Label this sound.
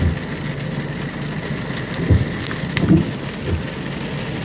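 rain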